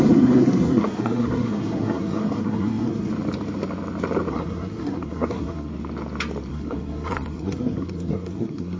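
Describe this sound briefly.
Mercedes-Benz G500's twin-turbo V8 working at low speed on rocky ground.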